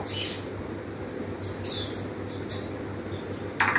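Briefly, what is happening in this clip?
Congo African grey parrot making scattered short chirps and clicks.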